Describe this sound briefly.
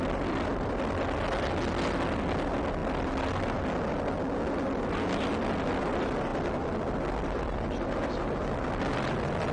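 H-IIA 202 rocket in powered climb, its LE-7A main engine and two solid rocket boosters at full thrust: a loud, steady, deep roar with crackles now and then.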